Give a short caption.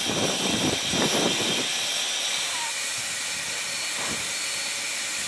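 Ja class steam locomotive Ja 1275 standing and hissing steam steadily.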